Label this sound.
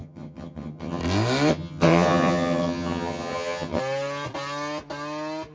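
engine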